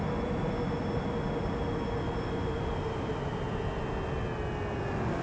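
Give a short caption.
iFlight DC7 HD FPV quadcopter's brushless motors and propellers whining at a steady pitch, heard close up through the onboard RunCam Split 4's microphone over a rush of air noise.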